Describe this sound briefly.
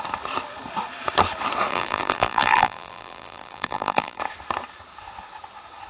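Handling noise on a hand-held action camera: scrapes and rustles with sharp clicks.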